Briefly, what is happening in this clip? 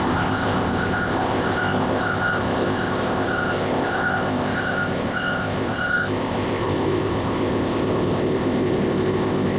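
Crate stacking and destacking line running: a steady machine hum with irregular clacks and knocks as crates are shifted off the growing table.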